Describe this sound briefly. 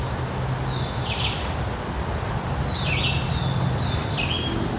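Woodland ambience: a bird repeating short, high chirps that slide down in pitch, about a dozen of them, over a steady low outdoor background.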